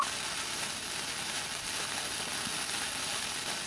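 Burning sparkler giving a steady fizzing hiss, with a short rising blip right at the start.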